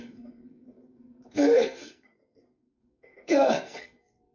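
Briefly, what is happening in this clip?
Iron plates on a dumbbell clinking and rattling again and again as it is lifted, over a steady low hum.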